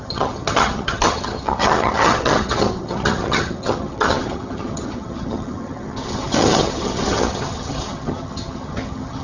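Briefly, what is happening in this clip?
Hands handling small objects at close range.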